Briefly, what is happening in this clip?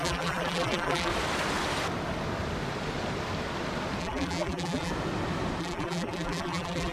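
Mountain stream rushing over boulders in small rapids and cascades: a steady, even roar of white water.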